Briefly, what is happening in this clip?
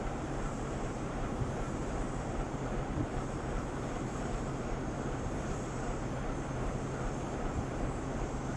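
Steady mechanical drone of a standing electric passenger train's ventilation and cooling fans: a low hum under a high hiss, unchanging throughout.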